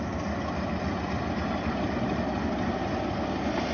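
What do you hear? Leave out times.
China Railway DF4B diesel-electric locomotive running light, its V16 diesel engine drumming steadily.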